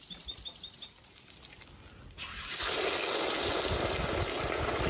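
A bird's quick string of short falling chirps, then, about two and a half seconds in, batter-coated chicken sizzling in hot oil in a wok: a steady hiss with sharp pops, one loud pop near the end.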